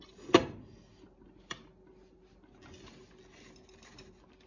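A metal fork and a ceramic plate clinking, with one sharp clink about half a second in and a lighter one about a second later. Faint scraping follows as shredded chicken is pushed off the plate into the pot.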